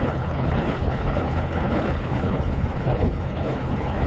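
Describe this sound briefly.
Diesel railcar running at speed, heard from inside the carriage: a steady low engine drone under the rumble of the wheels on the rails, with occasional light clicks from the track.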